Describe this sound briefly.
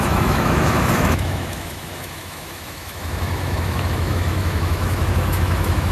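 Antique farm tractor engines running as the tractors drive slowly past, one after another. The later, smaller tractor gives a steady low engine rumble.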